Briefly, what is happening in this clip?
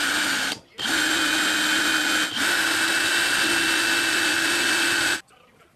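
Electric drill with a thin bit drilling a small hole into a board at a steady speed.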